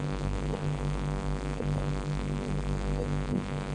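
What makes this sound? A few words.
hum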